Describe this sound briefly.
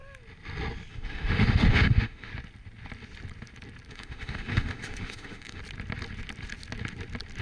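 Skis hissing and swishing through deep powder snow, heard close up from the skier's own camera.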